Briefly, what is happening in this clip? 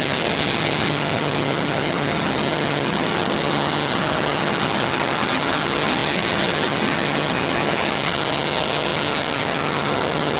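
F-35B Lightning II hovering on its F135 engine and shaft-driven lift fan.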